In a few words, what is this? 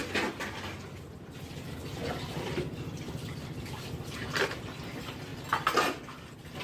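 dishwashing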